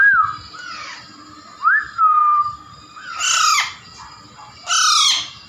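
Young Alexandrine parakeet calling: two short whistled calls, the second rising and then held, followed by two loud, harsh squawks about a second and a half apart.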